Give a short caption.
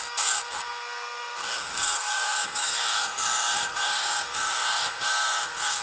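Disc sander running with a steady hum.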